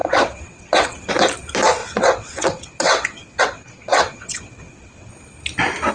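A person chewing a mouthful of fried instant noodles close to the microphone: a run of short mouth sounds, two or three a second, with a brief lull about four and a half seconds in before a few more.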